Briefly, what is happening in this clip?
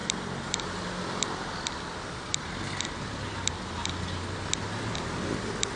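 City street traffic: a steady road hum.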